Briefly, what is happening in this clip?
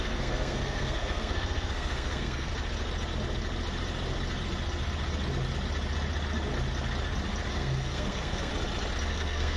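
HMT 3511 tractor's diesel engine idling steadily with a fast, even low chug.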